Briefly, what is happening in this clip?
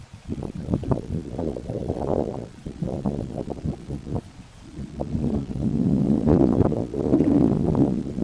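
Wind buffeting the microphone.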